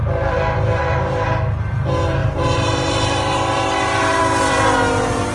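Norfolk Southern freight locomotive's multi-chime air horn blowing loud, long blasts over the train's low rumble, broken by short gaps about one and a half seconds in. Its pitch sags slightly near the end.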